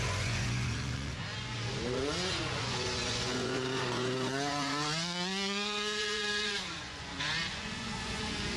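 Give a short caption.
Small engines of youth micro ATVs revving up and easing off as several quads pass one after another, the pitch rising and falling again and again.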